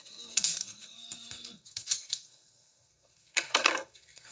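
A run of sharp clicks and knocks from kitchen handling, with a louder rustling clatter near the end, as the pack of chicken is cut open. A faint, distant voice calls out during the first two seconds.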